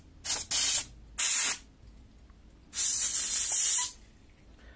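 Can of compressed air blowing through its straw onto a laptop cooling fan to clear dust: several short hissing blasts, then one longer blast of about a second.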